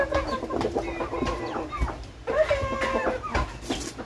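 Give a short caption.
A flock of chickens clucking and calling, with several drawn-out calls spread through.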